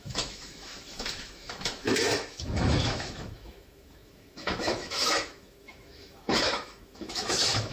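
Kitchen drawer being opened and shut with cutlery rattling inside as someone looks for a knife: a run of separate knocks and clatters, the loudest about one and a half seconds in.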